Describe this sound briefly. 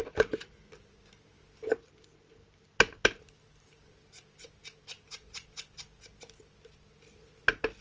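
Paper-craft handling at a table: sharp clicks and taps of tools on small cards. They come singly.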